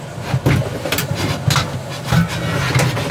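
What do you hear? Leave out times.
Handling noises: scattered knocks and clicks.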